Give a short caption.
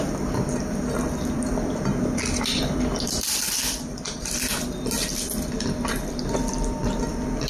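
Close-miked eating by hand: wet, sticky clicks and smacks of fingers squishing chicken biryani in gravy and of a mouth chewing.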